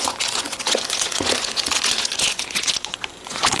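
Hands rummaging through packing material in a cardboard shipping box, with dense, irregular crinkling and crackling throughout.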